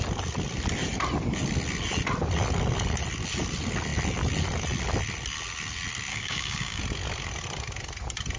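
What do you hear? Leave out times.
Bicycle being ridden on a paved path: irregular mechanical clicks and rattles from the bike over a steady low rumble.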